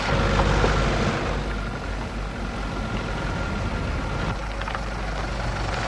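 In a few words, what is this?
typewriter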